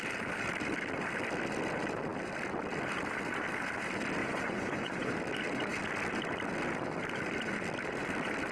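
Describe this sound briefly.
Bicycle riding over a gravel path: a steady rolling noise of tyres on gravel, dotted with many small crunches and rattles, with wind buffeting the microphone.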